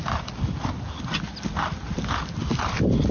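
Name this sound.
horse hooves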